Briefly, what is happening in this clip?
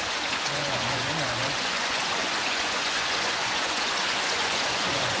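Stream water running in a steady rush.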